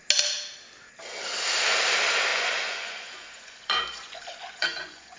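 Water poured from a glass pitcher into a stainless steel saucepan of toasted rice: a rushing splash that swells and then tapers off over about two seconds. A sharp clack comes just before it, and a knock follows near the end.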